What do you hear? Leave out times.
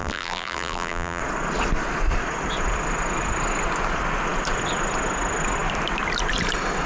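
Shallow river water lapping and trickling close by as a steel mug is dipped in to be filled.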